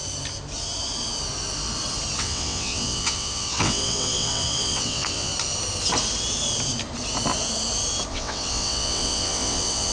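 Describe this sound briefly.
Hobby servo motors driving a 3D-printed tracked robot: a steady high-pitched gear whine that wavers and dips in pitch as the load changes, with several sharp clicks.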